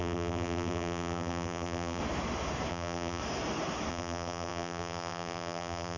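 Diesel engine of a Class 43 HST power car running as the locomotive moves slowly past, with a steady engine drone and rail rumble.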